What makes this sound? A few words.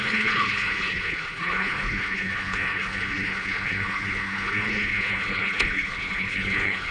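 snowmobile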